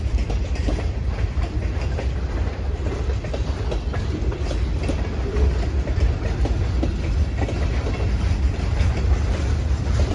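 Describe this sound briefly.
Freight cars of the CSX M427 manifest train rolling steadily past close by: a continuous low rumble of steel wheels on the rails, with rapid clicking and clanking from the wheels and cars.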